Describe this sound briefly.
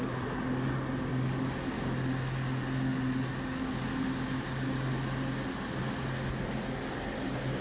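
Mercury outboard motor running steadily at speed.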